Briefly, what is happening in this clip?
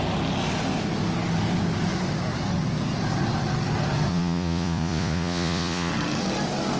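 Engines of several stock cars and pickup trucks racing around a dirt-and-asphalt track: a loud, continuous engine drone whose pitch keeps rising and falling as drivers get on and off the throttle.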